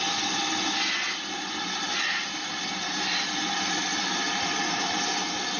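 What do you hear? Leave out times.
GWR 5101-class 'Large Prairie' 2-6-2 tank locomotive No. 5199 venting steam.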